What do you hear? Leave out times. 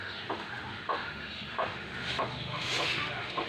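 Chickens clucking.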